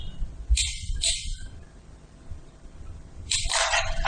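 Computer mouse clicks: two separate clicks about half a second apart near the first second, then two quick clicks close together near the end.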